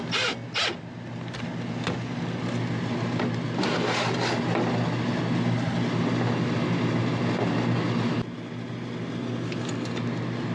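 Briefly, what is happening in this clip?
Hand tool work on a floodlight mounting bracket against the soffit.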